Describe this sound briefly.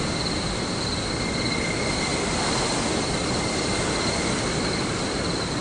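Forest ambience: insects trilling steadily at one high pitch, over an even background hiss.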